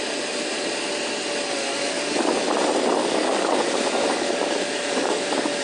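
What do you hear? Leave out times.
Six-wheeled Zyryanin all-terrain vehicle's engine working steadily with a whine that wavers slightly in pitch as the vehicle crawls through deep mud and water.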